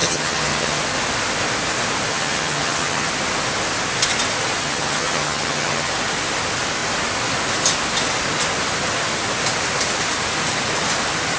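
Steady rain falling, with scattered sharp ticks of single heavier drops landing now and then.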